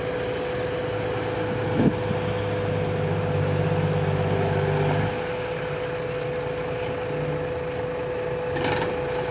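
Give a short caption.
Diesel engine of a CAT 320D hydraulic excavator running steadily under load with a held whine, as it digs and moves soil. About ten scattered knocks and clanks from the bucket working the dirt sound over it. A dump truck's diesel idles alongside.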